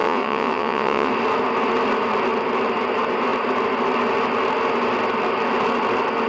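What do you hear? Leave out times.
Bathroom exhaust fan running continuously: a steady hum and rush of air with several steady tones, unchanging throughout.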